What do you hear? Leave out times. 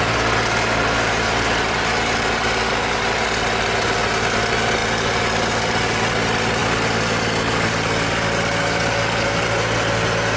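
Tractor engine running steadily while driving a power-driven disc plough.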